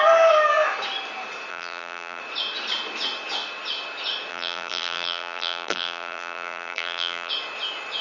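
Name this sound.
rooster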